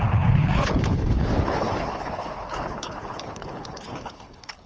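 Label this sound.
blast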